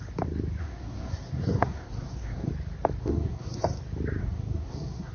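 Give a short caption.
Domestic cat purring steadily and faintly while being stroked on the head, a sign of contentment.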